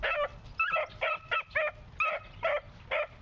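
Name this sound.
beagle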